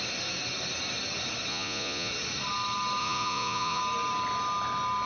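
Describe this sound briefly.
Steady hall noise with voices and a continuous high whine.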